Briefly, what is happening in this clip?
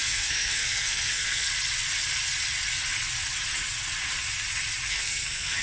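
Haddock pieces frying in butter with onions and mixed vegetables in a stainless steel pan: a steady sizzle, while a wooden spoon moves the fish about.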